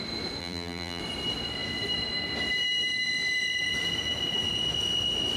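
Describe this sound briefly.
New York City subway train passing on curved track, its steel wheels squealing in several long, steady high-pitched tones over the rumble of the cars.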